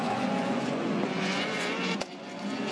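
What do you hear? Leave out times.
A pack of GT race cars accelerating out of a corner, several engines overlapping, each climbing in pitch and dropping back as it shifts up through the gears.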